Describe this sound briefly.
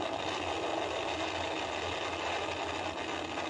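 Astra Rocket 3.3's first stage of five Delphin kerosene engines running at liftoff and through the climb.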